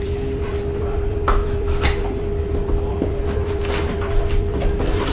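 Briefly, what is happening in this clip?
Hands opening a cardboard 2020 Panini Prizm hobby box and pulling out its packs: scattered rustles, taps and clicks.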